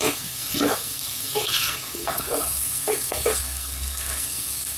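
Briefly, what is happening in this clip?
Spoon scraping and knocking irregularly in a non-stick pan as raw rice and vegetables are stirred and roasted, over a faint sizzle of frying.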